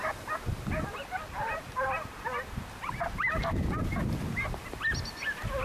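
A pack of hunting hounds baying and yelping in chorus, many short overlapping cries, in full cry on the scent as they drive wild boar toward the hunters' posts.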